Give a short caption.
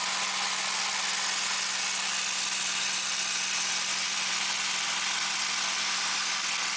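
P-51 Mustang's V-12 piston engine heard from the rear seat inside the cockpit in flight through an Immelmann: a steady drone with a constant low hum under a dense rushing noise.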